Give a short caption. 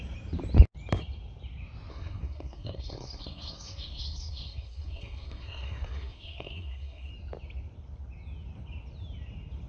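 Several songbirds singing and chirping at once in woodland, many short high calls overlapping, over a low rumble.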